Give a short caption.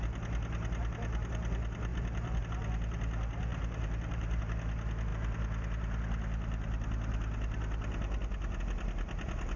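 John Deere 720 diesel's two-cylinder engine running hard under load while pulling a weight-transfer sled, with a steady low note.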